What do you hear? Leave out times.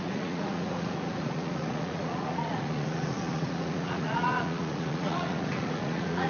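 A steady low hum, like a running motor, under scattered background voices.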